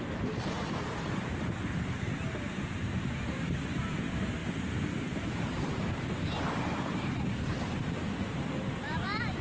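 Sea surf breaking and washing up a sandy beach, with strong wind buffeting the microphone in a steady low rumble. Faint voices of people in the water come through now and then.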